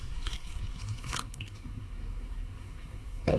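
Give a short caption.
Milk poured from a jug into a saucepan of thick béchamel sauce: a soft liquid pour with light clicks and scrapes, over a low hum.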